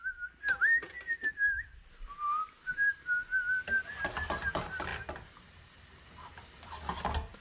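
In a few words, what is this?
whistling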